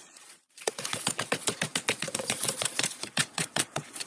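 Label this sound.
machete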